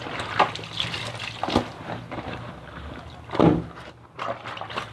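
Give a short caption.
Laundry being washed in water: irregular splashing and sloshing of wet clothes, with many short knocks.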